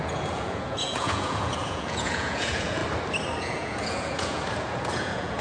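Badminton rally in a large hall: several sharp racket strikes on the shuttlecock and short high squeaks of shoes on the court mat, over a steady background murmur of the hall.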